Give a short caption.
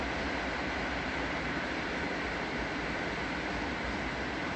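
Passenger train hauled by an EP09 electric locomotive running through the station.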